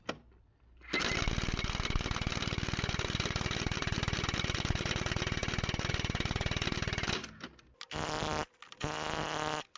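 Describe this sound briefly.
Impact wrench hammering at full power, tightening the mounting bolts of Caterpillar D9G bulldozer track rollers.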